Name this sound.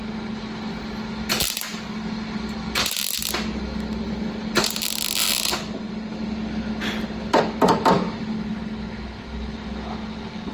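hiss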